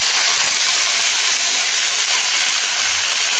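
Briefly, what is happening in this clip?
A metal spatula clinks and scrapes against a wok during stir-frying, over a light sizzle of frying.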